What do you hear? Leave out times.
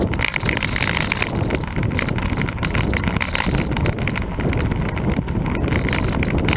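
Steady wind noise and road rumble picked up by a camera riding on a moving road bicycle on asphalt.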